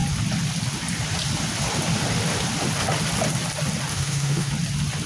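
Steady rain falling during a thunderstorm, with scattered drops ticking and a low steady rumble underneath.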